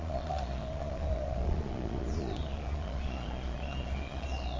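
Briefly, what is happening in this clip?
Birds calling in the background.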